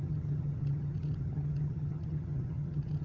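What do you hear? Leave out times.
Boeing 777-200's jet engines at takeoff thrust heard from inside the cabin during the takeoff roll: a loud, steady low rumble of engines and runway.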